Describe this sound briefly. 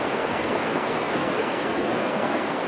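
Rushing river water: fast current breaking over rapids in a steady, even wash of whitewater noise.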